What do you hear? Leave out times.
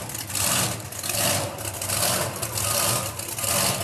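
A large engine idling.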